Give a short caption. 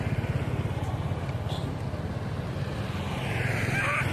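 Long-tailed macaque crying.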